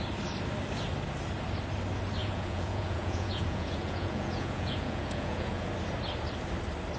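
Steady low engine rumble of a military vehicle convoy driving past. Short high bird chirps come roughly once a second over it.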